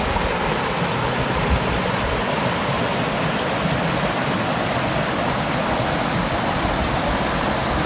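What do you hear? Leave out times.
Steady rushing of a small two-tiered waterfall, about 7 m high, pouring into its pool.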